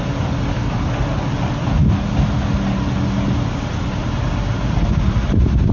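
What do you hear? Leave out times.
Low, steady hum of a car engine as a sedan reverses slowly, with wind rumbling on the microphone.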